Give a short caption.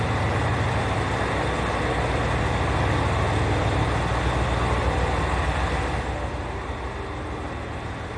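A train standing at the platform, running with a steady low hum and rumble.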